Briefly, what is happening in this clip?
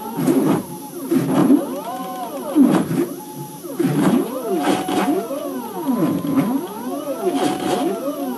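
Stepper motors of a homemade CNC machine whining as it traces circles with a pencil. The pitch rises and falls in repeated arcs as each axis speeds up and slows down around the circle, with sharp clicks between moves.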